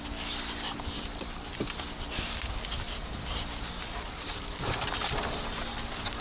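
Dogs milling around: scattered ticks and scuffs of paws and claws on a plastic platform and artificial turf, with a quick flurry of clicks about four and a half seconds in, over a steady low hum.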